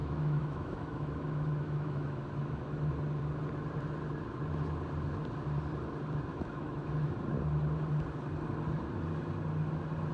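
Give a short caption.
Speedboat's Yamaha V250 outboard running hard, with rushing water from the wake.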